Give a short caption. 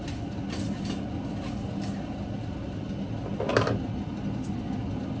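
Dishes and cutlery clinking now and then.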